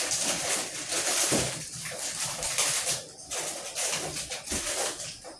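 Kitchen tap water running into the sink and splashing unevenly, with a short break about three seconds in.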